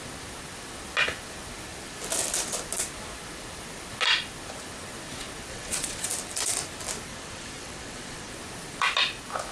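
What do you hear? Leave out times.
Go stones snapped down one at a time onto a wooden go board.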